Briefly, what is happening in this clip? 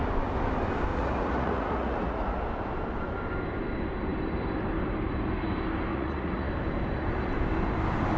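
Airbus A380-861 on short final and landing.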